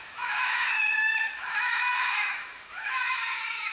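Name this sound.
game call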